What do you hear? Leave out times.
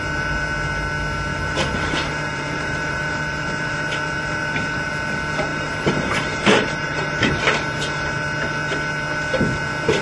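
Steady electrical mains hum with scattered faint taps and scrapes of a palette knife working paint.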